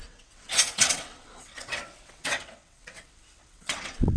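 Footsteps scuffing and clicking on a gritty floor, about six short scrapes spread out, then a dull low thump near the end.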